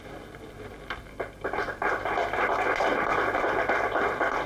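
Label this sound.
rustling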